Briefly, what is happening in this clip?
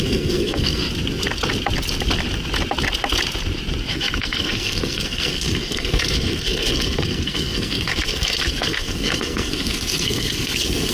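Mountain bike moving over a rough dirt trail: a steady rumble of wind on the microphone with frequent sharp clicks and rattles from the bike.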